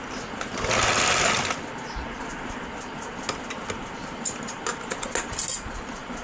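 A domestic sewing machine stitching through fleece fabric in one short run of under a second. A few seconds later come several sharp clicks and taps.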